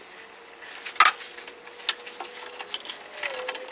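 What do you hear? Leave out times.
Turning gouge cutting the outside of a spinning green spalted sugar maple bowl blank on a lathe, a dry scraping hiss.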